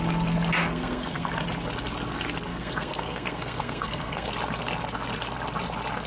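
Coconut-milk sauce simmering in a wok with fried fish and greens, bubbling and crackling steadily. A low steady hum fades out about halfway through, and there is a short click about half a second in.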